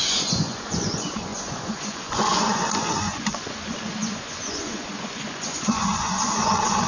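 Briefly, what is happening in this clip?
Small birds give short, high chirps again and again in the background.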